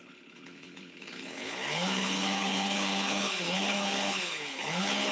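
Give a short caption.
Stihl two-stroke chainsaw running.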